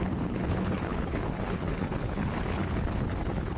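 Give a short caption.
DJI Phantom quadcopter's motors and propellers buzzing close to its onboard camera's microphone, a steady hum mixed with wind rush.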